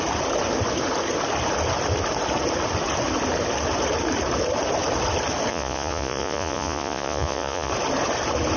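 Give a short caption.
Small waterfall splashing steadily into a rocky pool, a constant rushing and gurgling of falling water.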